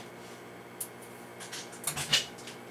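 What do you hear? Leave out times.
Rival microwave oven humming as it heats a full metal aerosol can of shaving cream.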